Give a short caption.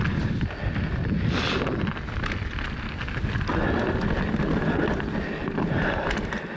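A mountain bike riding fast down a dirt forest trail: wind rushing over the GoPro microphone and tyres rolling on dirt, with frequent rattles and knocks from the bike over roots and stones.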